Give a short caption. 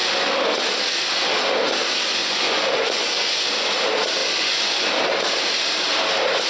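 Automatic nitrogen-flush snack chip packaging machine, a multihead weigher feeding a vertical bagger, running in its bagging cycle.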